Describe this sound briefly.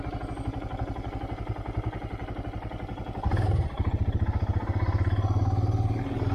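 Motorcycle engine running steadily while being ridden.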